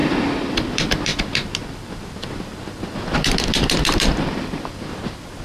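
Brass puzzle padlock shaken in the hands: bursts of quick metallic clicks and rattles, one about half a second in and a denser one around three and a half seconds in. It is a check for loose parts, and nothing is heard rattling around inside the lock.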